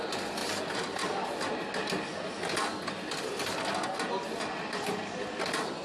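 Tabletop automatic banding machine cycling as it wraps a stack with 20 mm paper band: a run of sharp mechanical clicks and clacks from the band feed, tensioning and sealing, with the loudest clacks about half a second in, near the middle and near the end.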